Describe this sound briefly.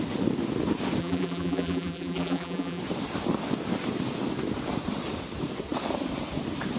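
Wind buffeting the microphone: a steady, rough rushing noise with no pauses.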